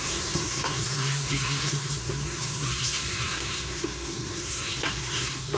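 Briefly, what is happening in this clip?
Beef pieces sizzling as they are browned with fried onions in an aluminium pressure cooker pot, stirred with a wooden spatula that scrapes and knocks against the pot a few times.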